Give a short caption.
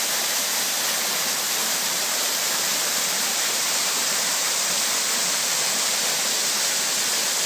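Ornamental waterfalls pouring down a rock wall into a pond: a steady, even rush and hiss of falling water.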